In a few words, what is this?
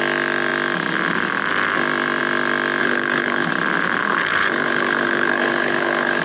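subwoofer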